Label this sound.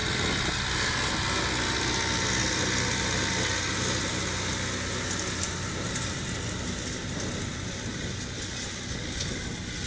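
tractor engine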